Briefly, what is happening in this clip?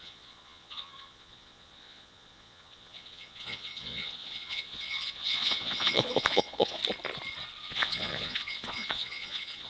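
Dogs play-wrestling, an Akita puppy among them, with scattered short dog vocal sounds.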